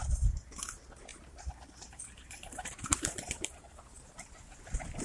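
A flock of domestic pigeons cooing, with scattered short clicks and brief flutters of wings.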